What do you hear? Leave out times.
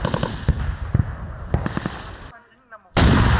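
Military weapons firing on a live-fire range.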